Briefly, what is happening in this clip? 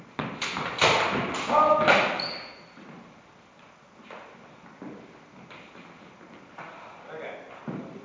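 Steel training longswords clashing in a fencing bout, amid the thuds of the fencers' footwork on a hard floor.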